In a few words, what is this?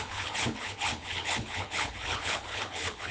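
handsaw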